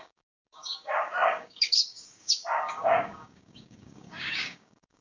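Baby macaque giving a series of short, thin cries one after another, with a few sharper, higher squeaks about two seconds in.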